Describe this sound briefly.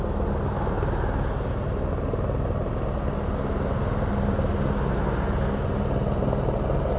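Low-flying light helicopter: a steady drone of rotor blades and turbine engine.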